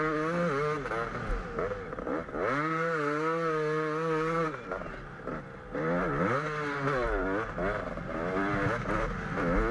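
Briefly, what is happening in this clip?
KTM 250 EXC two-stroke enduro motorcycle engine ridden hard in sand, its pitch rising and falling again and again as the rider opens and shuts the throttle through the gears.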